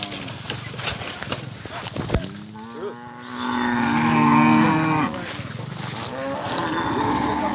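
A cow mooing: one long moo starting about two seconds in and lasting nearly three seconds, then a second moo near the end.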